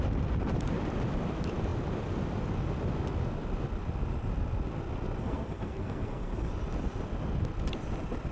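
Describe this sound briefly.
Wind buffeting an action camera's microphone on a road bike moving at race speed, a steady low rush.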